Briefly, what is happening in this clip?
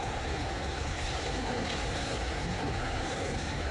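Water poured from a dipper splashing over a wet dog and onto the floor, over a steady rush of running water.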